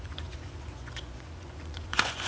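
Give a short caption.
Plastic toy crane truck handled by hand.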